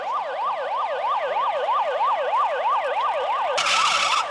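Police car siren on a fast yelp, its pitch sweeping up and down about three times a second. Near the end a short rushing noise cuts across it.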